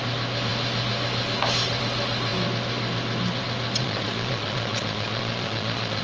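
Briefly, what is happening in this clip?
Steady machine hum and hiss from a running room appliance.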